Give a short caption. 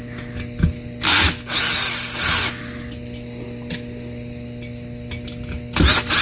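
Cordless drill-driver running in three short spurts on the screws of the aluminium block over a Peltier module's heat sink.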